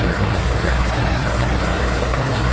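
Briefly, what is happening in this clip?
Scania R480's inline-six diesel engine idling steadily.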